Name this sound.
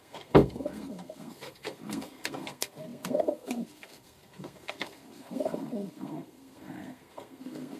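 pigeon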